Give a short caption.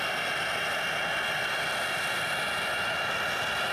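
United Express CRJ-200's twin rear-mounted GE CF34 turbofans at low taxi power: a steady, high jet whine of several held tones over a rushing hiss.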